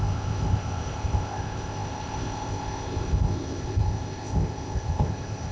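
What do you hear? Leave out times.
Electric passenger train at a station platform: a low rumble under a steady high whine.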